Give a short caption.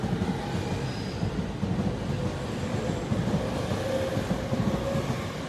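JR E231-500 series electric commuter train pulling out and gathering speed close by: a dense rumble of wheels knocking over rail joints, with a faint motor whine rising slowly in pitch.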